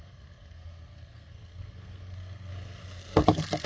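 Child's bicycle rolling up, a low rumble growing louder, then a quick run of loud sharp knocks and clatters near the end as it goes over a small ramp and lands.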